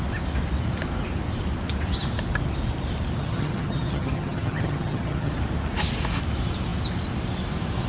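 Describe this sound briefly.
Outdoor ambience.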